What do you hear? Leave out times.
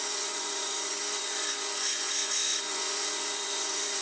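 2x72 belt grinder running with a steady motor hum, a hardened ball-bearing-race steel blank held against the belt and ground to shape with a continuous hiss.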